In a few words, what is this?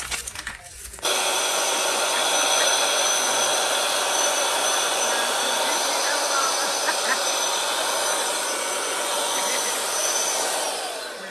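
balloon pump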